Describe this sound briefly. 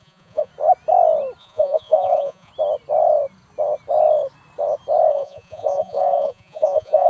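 Spotted dove cooing.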